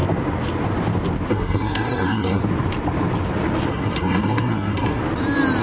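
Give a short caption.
Steady road and engine noise inside a moving car's cabin.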